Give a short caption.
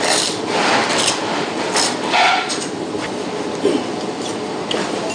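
A person eating close to the microphone: a few short, rough mouth and food sounds of chewing tempura and buckwheat noodles.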